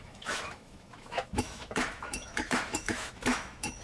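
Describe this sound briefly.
Two dogs giving short, excited yips and whimpers while begging for treats held above them, with irregular sharp clicks and taps throughout.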